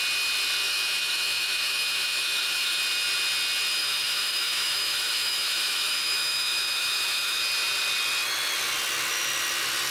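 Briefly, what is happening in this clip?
Electric drill running steadily with a high whine as its long bit bores into concrete.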